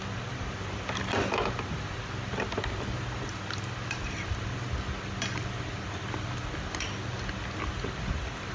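Metal fork tapping and scraping on a plastic takeaway food tray while eating: one sharp clack about a second in, then scattered lighter clicks, over a steady low hum.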